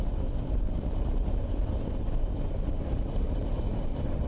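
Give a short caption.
Motorcycle engine running steadily under hard throttle at speed, heard from on the bike itself.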